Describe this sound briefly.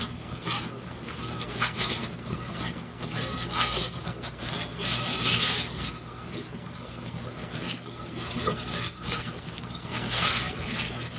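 Hands pushing a filling of chopped tomato, onion and ginger into a squid body: irregular soft rustling and handling noises, over a steady low hum.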